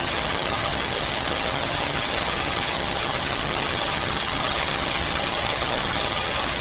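Steady background hiss and hum of the recording, with no distinct events.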